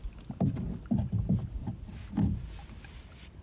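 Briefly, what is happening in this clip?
Small waves lapping and knocking against the hull of a small aluminum boat.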